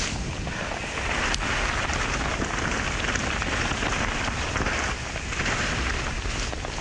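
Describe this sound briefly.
Steady wind rush on a GoPro's microphone as a mountain bike runs fast downhill, mixed with tyres rolling over a wet dirt trail. A few sharp knocks from the bike going over bumps.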